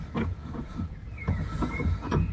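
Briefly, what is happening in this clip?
Irregular small metallic clicks and rubbing as a gas pipe and its brass fitting are handled and a spanner is worked on the fitting.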